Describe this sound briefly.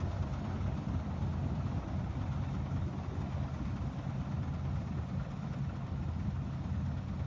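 Malkit 997 4x4 combine harvester running steadily while cutting crop in a wet field, a constant deep engine drone with the machine's working noise over it.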